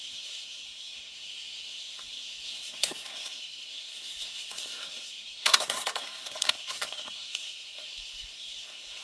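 A steady high insect chorus, with scattered light clicks and rustles and a louder burst of rustling and knocking about five and a half seconds in.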